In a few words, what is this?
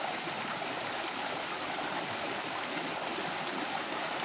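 stream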